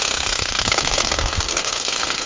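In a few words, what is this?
flapping toy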